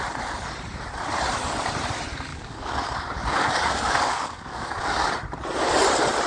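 Skis hissing and scraping over packed snow on a downhill run, swelling in surges every second or so as the skier turns, mixed with wind noise on the microphone.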